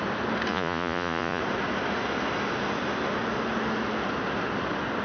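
Steady low rumble and hiss of the helicopter destroyer Hyuga's machinery as it passes close by, with a faint steady hum that swells slightly about three and a half seconds in.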